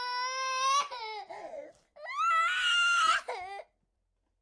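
A baby crying: two long cries at a high, fairly steady pitch, the first lasting about a second and a half, the second starting after a short pause and ending near four seconds in.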